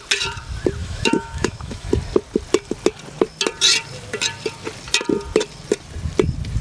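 A metal spoon stirring masala in a metal pot, knocking and scraping against the pot's sides in a quick, uneven run of clinks, about three a second, each with a short metallic ring.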